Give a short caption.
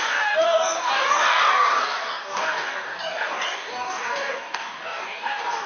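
Volleyball play in an echoing gym: several sharp slaps of the ball off players' arms and hands and off the hardwood floor, over a steady layer of players' voices calling out.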